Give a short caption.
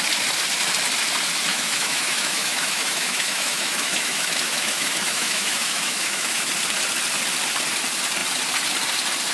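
Small waterfall on a rocky creek, water pouring and splashing over boulders close by.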